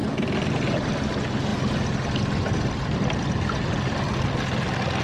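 Mercury outboard motor on a small aluminium boat running steadily, a constant engine hum under a hiss of water and wind.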